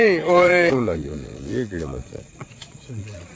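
A person's voice rings out loudly for about a second near the start, followed by quieter voices, over a steady high chirring of crickets.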